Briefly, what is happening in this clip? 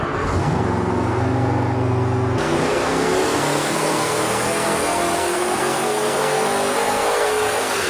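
Twin-turbo 427 cubic inch small-block Chevy V8 running on an engine dyno.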